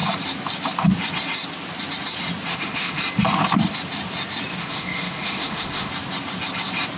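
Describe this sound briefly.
Blue tit chicks shifting in the nest material inside a nest box: a rapid run of faint scratching and rustling.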